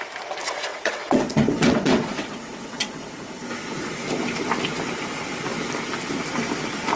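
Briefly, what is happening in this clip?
Pot of fish-cake soup (eomuk-tang) boiling, bubbling and popping.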